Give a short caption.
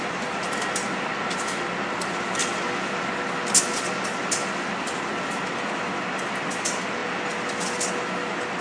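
Amtrak diesel locomotives running, a steady, loud engine noise with a faint steady whine. Irregular sharp clicks are scattered throughout.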